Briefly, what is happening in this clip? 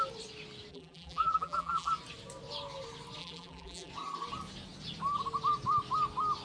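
Zebra doves (perkutut) cooing.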